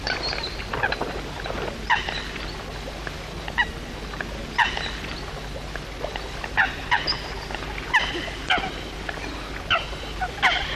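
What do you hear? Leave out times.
Eurasian coot calls, as used in a recording played to lure coots at night.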